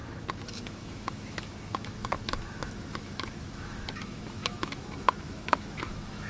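A metal spoon scraping and tapping inside a plastic tub, scooping out ginger-garlic paste: irregular light clicks and taps, the sharpest two about five and five and a half seconds in, over a steady low hum.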